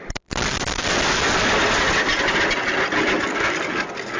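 A dashcam car crashing on a snowy road. About half a second in, a sudden, very loud noise cuts in and overloads the microphone, then slowly dies away over about four seconds.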